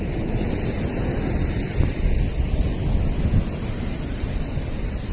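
Ocean surf breaking on a sandy beach, a steady roar, with wind buffeting the microphone.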